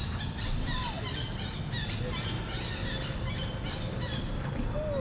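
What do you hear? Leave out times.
Forest birds chirping and twittering continuously, with a few short lower calls that arch and fall in pitch.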